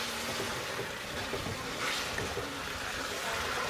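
Dark sugar syrup of melted coconut jam and sugar, just thinned with a little water, sizzling steadily in a hot wok while a wooden spatula stirs it, with a few light scrapes near the end.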